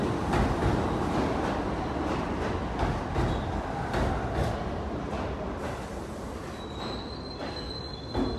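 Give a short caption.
R68 subway train running on the rails with a rumble and repeated clicks from the wheels over the rail joints, growing gradually fainter.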